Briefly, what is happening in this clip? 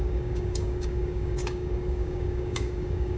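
Metal chopsticks clicking against ceramic plates in scattered sharp taps as noodles are lifted from plate to plate. A steady machine hum with a low rumble runs underneath.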